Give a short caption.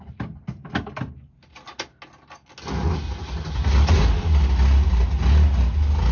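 A few light clicks.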